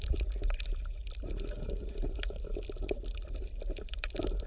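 Aquarium water bubbling and gurgling: many small irregular pops over a steady low rumble.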